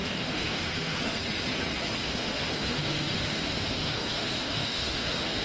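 Grunge band playing loud distorted electric guitar live, a dense, steady wall of noise.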